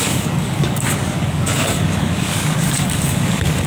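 A dried lump of sandy crumbling texture being handled and broken on a concrete floor: a gritty crumble right at the start, then faint scattered grit and small knocks, with one sharp click about three and a half seconds in.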